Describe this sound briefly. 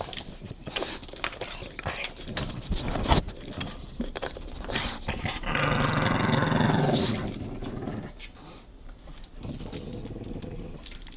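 French bulldog gnawing a chew bone in sharp clicking, crunching bites.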